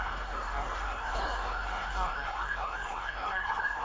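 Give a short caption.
Fire engine siren on a fast yelp.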